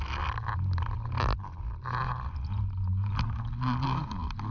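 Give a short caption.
Muffled underwater noise through a camera housing.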